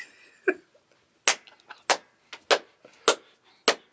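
A laugh trailing off, then a run of about six sharp slaps, evenly spaced a little under twice a second with fainter ones between, imitating bodies clapping together during sex.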